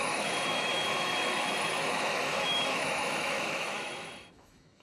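Vacuum cleaner running steadily with a thin high whine, then switched off about four and a half seconds in, its motor winding down quickly.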